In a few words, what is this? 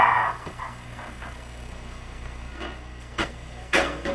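household objects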